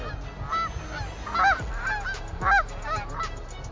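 A flock of Canada geese honking, several birds calling over one another in short calls that rise and fall in pitch, a couple each second.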